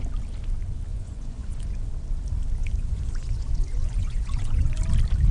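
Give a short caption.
Beach ambience: water washing at the shoreline, under a heavy low rumble of wind on the microphone.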